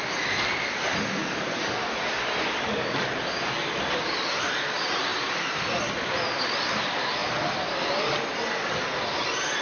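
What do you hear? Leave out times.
Several 1/10-scale electric 2WD short-course RC trucks racing on an indoor track: their motors whine, rising and falling in pitch as they accelerate and brake, over a steady bed of noise.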